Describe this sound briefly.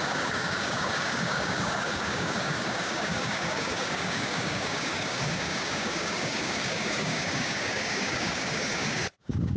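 Steady rush of a rain-swollen stream spilling over rock ledges as a small waterfall, the water in spate after rain.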